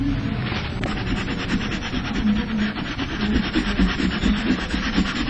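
Crayon scribbling on paper, colouring in a drawing. About half a second in, the crayon settles into fast, even back-and-forth strokes rubbing across the sheet.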